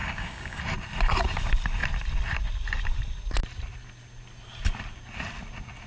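Rumbling handling and wind noise on a body-worn camera's microphone with scattered rustling, then two sharp clicks just over a second apart near the middle.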